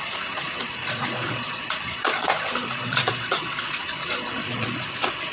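Small sharp clicks and light crackling of a clear plastic lure package being handled and opened, with a cluster of louder clicks a little past the middle.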